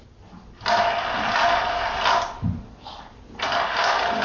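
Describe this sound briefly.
Ball rolling round the circular plastic track of a cat's ball-circuit toy as kittens bat it, making rapid clicks over a light ringing. It goes in three runs with two short pauses, where the ball comes to rest.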